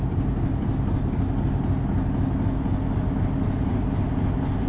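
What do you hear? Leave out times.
Pakistan Railways diesel-electric locomotive idling steadily as it stands on a hand-turned turntable.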